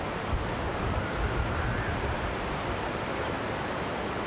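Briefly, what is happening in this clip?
Fast-flowing floodwater rushing steadily, with low gusts of wind buffeting the microphone now and then.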